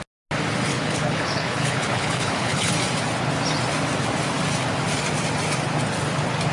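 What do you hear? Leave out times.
Steady outdoor background hum like distant road traffic.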